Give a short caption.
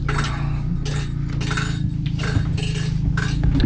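Irregular rustling and light clinks of handling over a steady low hum.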